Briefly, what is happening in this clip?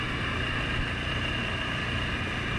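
Suzuki KingQuad 750 ATV's single-cylinder engine running steadily while riding along a dirt trail, with a couple of small knocks from bumps along the way.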